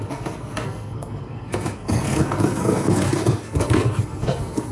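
Cardboard shipping box being opened by hand: the packing tape slit and the flaps pulled apart, a run of scrapes, rustles and sharp knocks of cardboard that gets louder and busier from about one and a half seconds in.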